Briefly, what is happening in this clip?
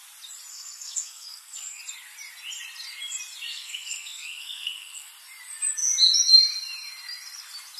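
Birdsong: several birds chirping and trilling.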